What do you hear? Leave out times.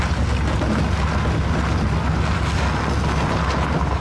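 Pickup truck driving along a dirt road, heard from its open bed.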